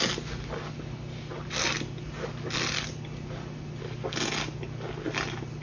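A wine taster slurping, drawing air through a mouthful of white wine to aerate it: about five short, airy slurps a second or so apart, over a faint steady hum.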